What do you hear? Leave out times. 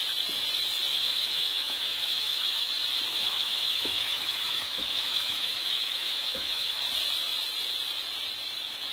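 Goat meat and satay skewers sizzling in sauce in a wok, a steady hiss, with a few light clicks of a spatula against the pan as it is stirred.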